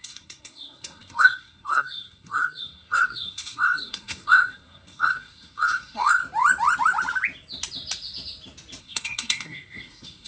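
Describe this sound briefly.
White-rumped shama singing continuously: loud, varied whistled phrases, including a run of evenly spaced repeated notes, fast series of sliding notes and high rapid trills, with short pauses between phrases.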